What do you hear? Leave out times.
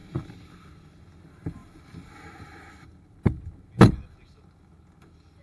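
About five dull knocks and thumps against a stainless-steel dog-wash tub as a wet dog is bathed.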